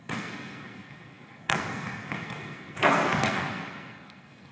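Basketball bouncing on a hardwood gym floor, four hard bounces about a second and a half apart, each echoing through the large hall; the third, about halfway through, is the loudest.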